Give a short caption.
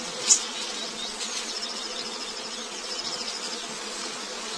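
Swarm of honeybees buzzing steadily around a nest that a honey buzzard is digging out, with a few faint high trills and a couple of light ticks.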